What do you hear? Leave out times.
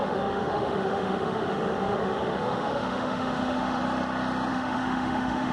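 DeWalt DXGNR4000 4,000-watt gasoline portable generator pull-started on its recoil starter.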